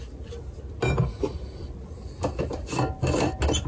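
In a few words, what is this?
travel mug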